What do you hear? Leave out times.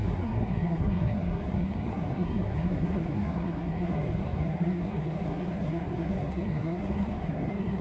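Airliner cabin noise while taxiing: a steady low rumble of the jet engines at taxi power and the wheels rolling on the taxiway, with a faint steady whine above it.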